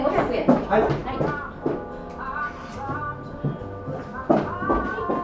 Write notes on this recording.
only guest, left alone in a coffee bar on a slightly rainy afternoon, lady with red sweater went outside to take care of her things ...